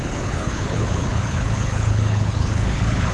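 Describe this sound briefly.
Road traffic noise.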